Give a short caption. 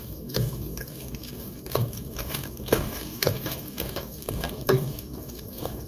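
Pasta and ground meat simmering in liquid in a pan, with a steady bubbling hiss.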